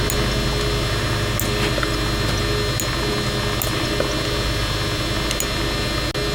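Computer mouse clicking six times at irregular intervals, faint over a low steady hum.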